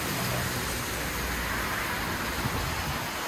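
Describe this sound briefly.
Steady rushing and bubbling of water from the aerators in live-seafood holding tanks, with a low rumble underneath.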